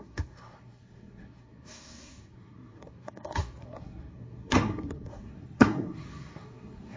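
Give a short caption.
Wrestlers' bodies and strikes landing in a wrestling bout.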